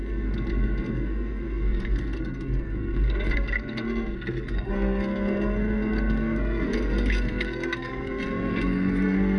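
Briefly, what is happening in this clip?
2003 Nissan 350Z's 3.5-litre V6 through a Nismo cat-back exhaust, driven hard on track. The engine note climbs in pitch again and again and drops back at each gear change, over heavy road and wind rumble heard from inside the cabin.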